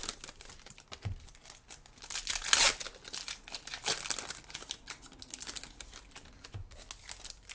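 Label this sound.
foil wrapper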